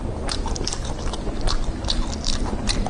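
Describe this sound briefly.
Close-up mouth sounds of eating braised pork knuckle skin.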